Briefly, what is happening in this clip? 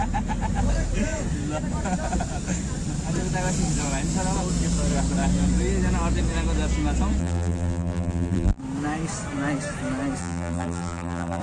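Engine and road rumble inside a moving van.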